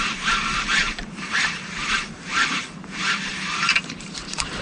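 Small wavelets lapping against a kayak hull in soft, repeated splashes about twice a second. Two sharp clicks come near the end.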